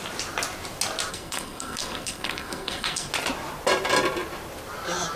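A run of irregular light clicks and taps, several a second, easing off in the last second or so.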